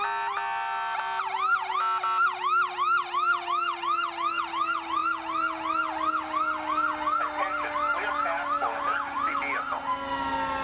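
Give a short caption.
Several emergency-vehicle sirens sounding together.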